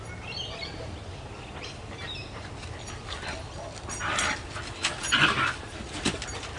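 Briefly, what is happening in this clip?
Siberian husky puppies play-fighting.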